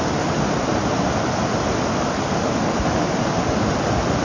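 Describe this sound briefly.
Steady rush of a fast-flowing river, an even unbroken noise.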